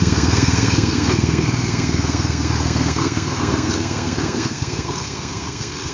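A motor vehicle's engine running with a rapid low pulsing, fading steadily as it moves away.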